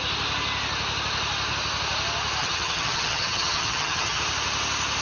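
Steady hissing rush from a row of stage spark fountains spraying sparks, an even, unbroken noise.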